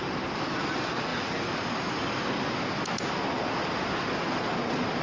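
Steady outdoor background noise with no distinct source, broken by one sharp click about three seconds in.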